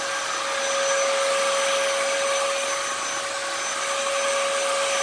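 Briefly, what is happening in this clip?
Dyson DC07 upright vacuum running with its small hose brush tool drawn over a mattress. It is a steady motor whine with a clear tone, which dips briefly a few times as the tool moves.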